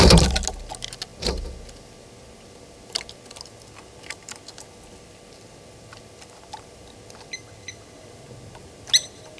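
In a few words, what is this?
noise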